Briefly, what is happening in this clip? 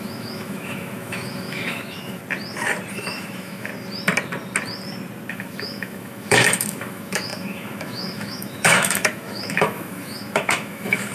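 A circuit board and tools being handled on a wooden table.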